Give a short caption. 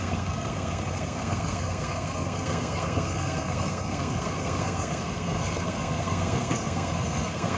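Kubota DC-70 Plus combine harvester's diesel engine and machinery running steadily while harvesting corn, a continuous low hum.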